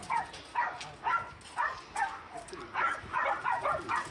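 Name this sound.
dog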